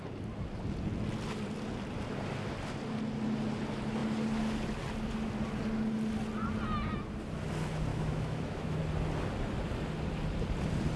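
Boat engines droning as powerboats run fast through choppy water, over rushing water and spray and wind on the microphone. The engine note drops to a lower pitch about seven and a half seconds in.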